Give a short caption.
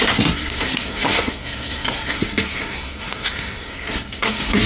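A cat moving about inside a cardboard box, its paws and claws scratching and knocking on the cardboard in irregular sharp scrapes and taps.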